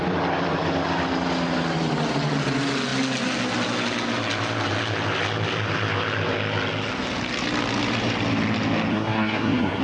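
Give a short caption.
Four Supermarine Spitfires' Rolls-Royce Merlin V12 piston engines droning in a formation flypast.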